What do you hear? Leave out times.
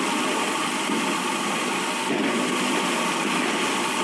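Steady hum of background room noise in a sports hall, with no ball being played.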